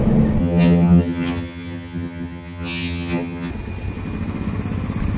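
MAZ-103T trolleybus running, heard from inside the cabin as a steady drone with a low hum, which breaks off about half a second in. The trolleybus is then heard from outside as it stands with a low hum, and about two and a half seconds in it gives a short hiss of released compressed air.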